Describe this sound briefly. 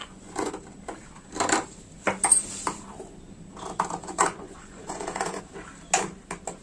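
Tailor's scissors cutting through layered dress fabric and neck canvas.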